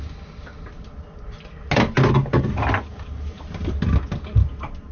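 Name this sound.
drill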